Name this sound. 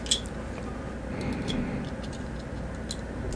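crimping tool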